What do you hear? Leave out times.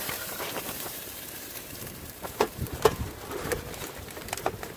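Campfire cooking pot of pork and beans sizzling.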